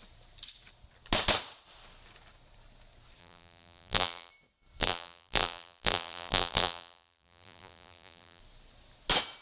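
Pistol shots in a practical shooting stage: one shot about one and a half seconds in, then a quick string of six, then three more near the end. Each is a sharp crack with a short echo.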